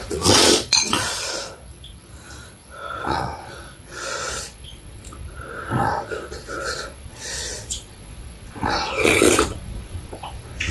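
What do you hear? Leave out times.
Eating sounds at a meal of hot seafood soup.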